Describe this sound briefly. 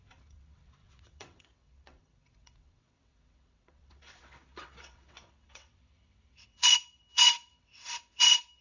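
A small copper-pipe steam whistle with bronze end cap and base, blown with compressed air at about 60 psi.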